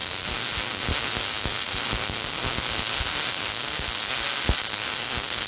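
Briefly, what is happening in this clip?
MIG welding arc from a Yeswelder Mig-205DS set at 140 amps and 19.1 volts with 75/25 argon-CO2 gas, laying a bead on quarter-inch steel plate: a steady crackling sizzle with occasional sharp pops of spatter.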